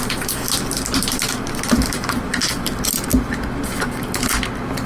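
A quick, irregular run of light clicks and taps, like typing.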